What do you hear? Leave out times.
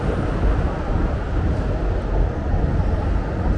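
Steady, loud low rumble of passing vehicle noise.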